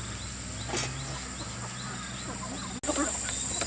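Farmyard background: a small bird chirping over and over, about three times a second, over a steady high-pitched drone. Poultry calls start about three seconds in.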